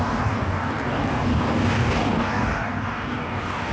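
Wind buffeting the microphone: a steady, uneven low rumble of outdoor noise.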